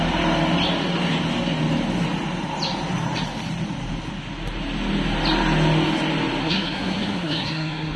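A low engine hum that swells and fades twice, with short high bird chirps several times.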